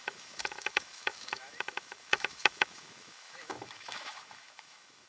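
Irregular sharp clicks and small metallic clinks from a plastic popper lure and its treble hooks being handled and worked free, then a brief soft rustle about four seconds in.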